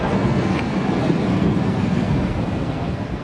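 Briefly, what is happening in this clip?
Heavy surf washing onto a stony beach, a steady roar of breaking waves, with wind buffeting the microphone.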